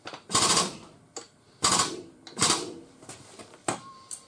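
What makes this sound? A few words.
torch, hammer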